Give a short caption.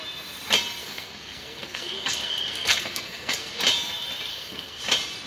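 LHB passenger coaches rolling past on the track, their wheels knocking over rail joints and points in sharp, unevenly spaced clacks over a steady rumble.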